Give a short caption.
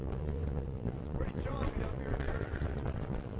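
Jet boat's 6.2-litre V8 running steadily under way, a constant engine drone with a faint steady hum. Wind buffets the bow-mounted microphone and water rushes past the hull.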